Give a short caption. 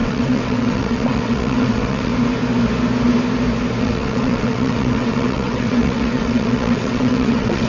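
A spoon scraping and tapping against a mixing bowl as cake batter is spooned into a pan.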